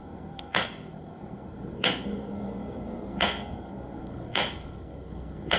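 A rainbow silicone snap-grip fidget toy squeezed in the hand, popping with a sharp snap five times, about one snap every second or so.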